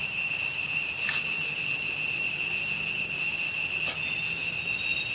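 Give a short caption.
Steady, high-pitched insect drone that holds one unchanging tone throughout, with a few faint ticks.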